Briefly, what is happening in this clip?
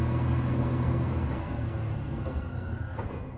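Isumi Railway's Isumi 300-series diesel railcar 302 running under power with a steady low engine drone, the accelerating sound that the uploader suspects may be an unusual noise.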